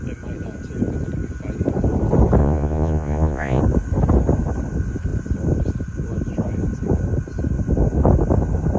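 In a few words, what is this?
wind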